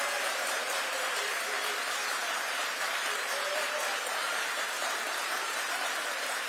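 Large audience applauding steadily, with a few voices calling out faintly over the clapping.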